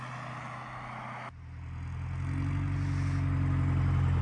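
Light bush plane's propeller engine running on the ground, at first farther off under a wind-like hiss; then, about one and a half seconds in, a much closer engine that grows steadily louder as the plane comes toward the listener.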